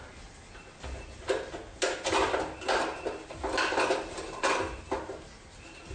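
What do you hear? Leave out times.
Irregular metal clinks and clanks of a wrench working the bolts and steel back stop on an abrasive chop saw's base, several knocks in quick clusters with short pauses between. The saw itself is not running.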